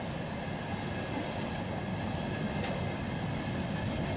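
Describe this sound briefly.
A long freight train of covered hopper wagons rolling past steadily, the wheels rumbling and clattering over the rails, with a thin steady squeal from the wheels.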